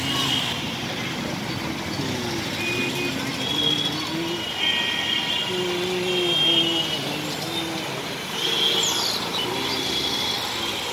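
Road traffic: a steady rumble of vehicle engines, with short pitched tones coming and going.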